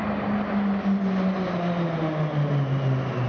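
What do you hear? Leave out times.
A formation of six Pilatus PC-9/A single-turboprop trainers flies past overhead.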